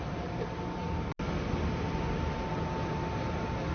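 Steady rush and hum of a restaurant kitchen's ventilation fans, with a thin steady whine, broken by a brief dropout about a second in.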